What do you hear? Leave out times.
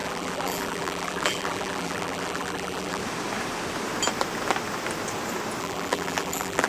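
Steady rain falling, an even hiss, with a few sharp taps here and there.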